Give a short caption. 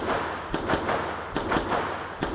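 AR-9 pistol, a 9mm AR-platform pistol fitted with a muzzle brake, firing.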